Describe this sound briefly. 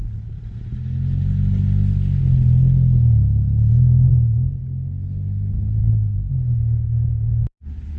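A motor vehicle's engine running close by.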